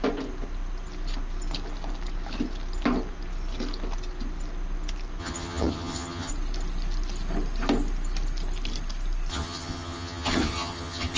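Metal spatula stirring and turning chicken pieces coated in wet blended kacang ma in an enamel pot: moist squishing and scraping, with a few sharper clinks of metal on the pot, over a low steady hum.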